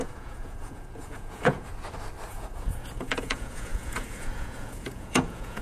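A few sharp clicks of body clips being worked off a Jeep Wrangler JK's body tub rail: one about one and a half seconds in, two quick ones past three seconds, and a loud one past five seconds.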